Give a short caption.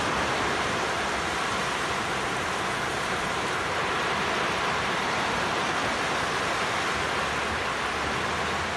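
Small surf breaking and washing up a sandy beach: a steady rushing that swells and eases.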